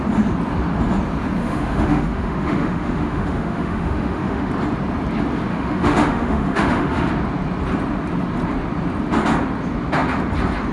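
Metro train running at speed, heard from inside the car: a steady low rumble and rattle of the wheels and car, with a few short, sharper rattles about five and a half and nine and a half seconds in.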